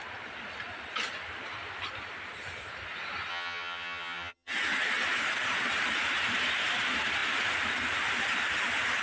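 A faint steady rush with a few light crackles, as of twigs and brush underfoot, for the first few seconds; then, after an abrupt cut, the loud, steady rushing of a waterfall.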